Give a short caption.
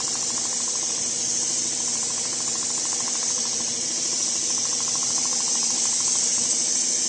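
Richpeace CNC leather sewing machine at work.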